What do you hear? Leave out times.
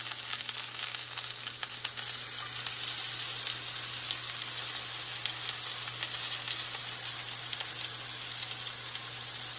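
Pork patties searing in a hot cast iron skillet.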